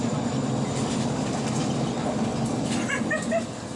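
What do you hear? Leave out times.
Cabin noise inside a Frecciarossa high-speed train running at speed.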